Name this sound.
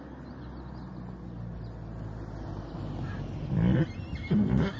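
horse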